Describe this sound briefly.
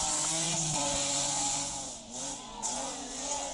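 Rally cars, a BMW 3 Series and a turbocharged Mitsubishi Lancer Evolution, take a hairpin one after another at full effort, their engines revving up and down through the gear changes.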